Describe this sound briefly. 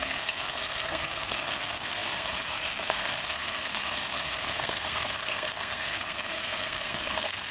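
Thin slices of meat sizzling steadily in hot oily broth in an aluminium camping pot.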